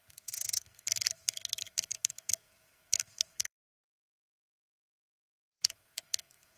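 Computer keyboard being typed on in quick runs of clicks, with a pause of about two seconds before a last short burst of keystrokes.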